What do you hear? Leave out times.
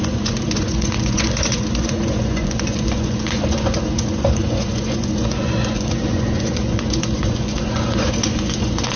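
Hot oil sizzling faintly in a frying pan of shallow-fried baby aubergines, with scattered small pops and crackles, while the aubergines are lifted out onto a plate.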